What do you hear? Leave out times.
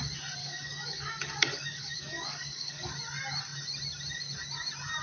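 A ladle knocking faintly in a pot of soup.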